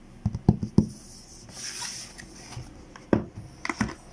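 Cardboard graphics-card box being handled: a few sharp knocks in the first second, a scraping rub around two seconds in, then more knocks a little after three and four seconds.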